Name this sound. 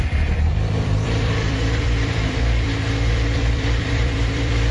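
motorcycle engine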